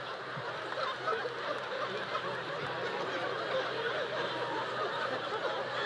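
Audience laughing, a sustained wave of many overlapping laughs.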